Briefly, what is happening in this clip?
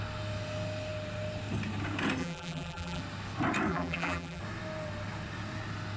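Komatsu PC200 hydraulic excavator's diesel engine running steadily, with a hydraulic whine that comes and goes as the arm and bucket move.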